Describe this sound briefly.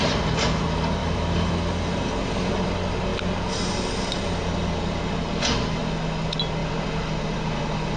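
Mack MR front-loader garbage truck with a Heil body running steadily at raised engine revs while its hydraulic forks lift a dumpster over the cab and tip it into the hopper.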